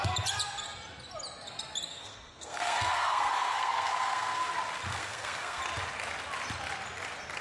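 Game sound from a basketball game in a gym: a basketball bouncing on the hardwood with sharp squeaks and clicks from the court. About two and a half seconds in, crowd noise from the stands rises suddenly and carries on under further ball bounces.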